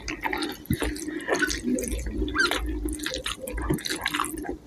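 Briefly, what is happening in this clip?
Close-miked mukbang eating sounds: chewing and wet mouth clicks as rice and fish curry are eaten by hand, with the squish of fingers working the rice.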